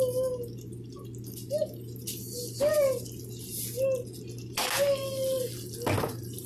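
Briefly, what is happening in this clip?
Thick Alfredo sauce bubbling in a frying pan, with a few short gloopy pops.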